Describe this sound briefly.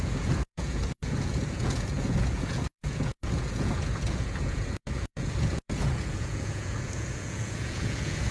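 A car driving over a rough dirt track, heard from inside the cabin: a steady low rumble of engine and road noise.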